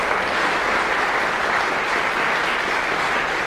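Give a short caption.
Audience applauding.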